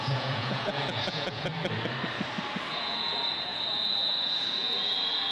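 Sports-hall ambience during a stoppage of play: indistinct voices and scattered sharp clacks, then a steady high-pitched tone that holds for about the last three seconds and drops slightly in pitch near the end.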